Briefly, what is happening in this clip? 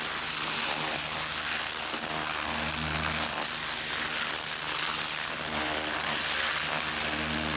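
High-pressure water jet blasting into garden soil, loosening the dirt and washing out weeds, with an engine running steadily underneath.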